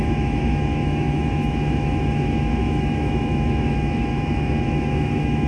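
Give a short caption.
Airbus A321 jet engines heard from inside the cabin in flight: a loud, steady roar of engine and air noise with a few steady humming and whining tones, unchanging throughout.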